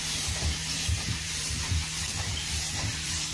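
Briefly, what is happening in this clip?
Carpet steam cleaner's (hot-water extraction) stair tool worked over carpeted stair treads: a steady hiss of spray and suction over the machine's steady hum.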